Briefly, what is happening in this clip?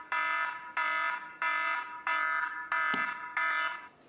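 iPhone alarm ringing.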